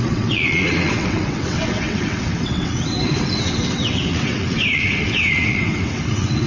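Short, high chirping calls that slide downward in pitch: a clear one about half a second in, fainter ones around the middle, and two close together near the end. They sit over a steady low background hiss.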